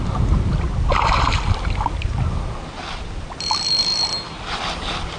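A hooked largemouth bass splashing at the surface beside a bass boat as it is reeled in on a spinning rod, over a low rumble of water against the hull; a short splash about a second in and a brief high whir from the reel near the middle.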